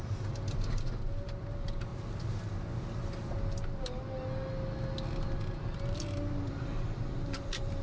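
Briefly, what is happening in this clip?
Ponsse Scorpion King forest harvester's diesel engine running steadily, heard from inside the cab, with a steady hydraulic whine over the drone.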